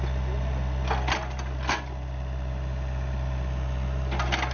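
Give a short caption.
Sany SY55C mini excavator's diesel engine running steadily as the machine works.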